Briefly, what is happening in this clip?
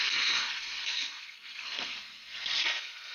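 Slotted spatula stirring and scraping diced carrots and potatoes frying in oil in a pan, with repeated scrapes and clicks against the pan over a light sizzle.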